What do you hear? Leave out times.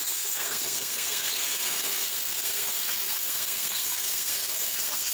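Vevor Cut 50P plasma cutter set to 40 amps, cutting through 3/8-inch steel angle: the air-plasma arc makes a loud, steady hiss with occasional crackles.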